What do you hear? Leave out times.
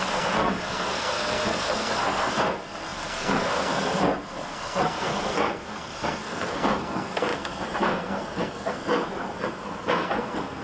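Steam locomotive pulling away.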